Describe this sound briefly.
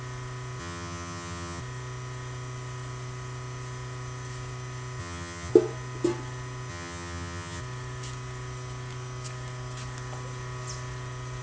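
Steady low electrical hum with several fixed tones above it, unchanged throughout.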